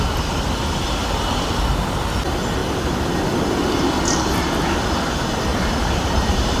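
Steady outdoor background noise with a low rumble, and a faint, high, steady whine that cuts off near the end.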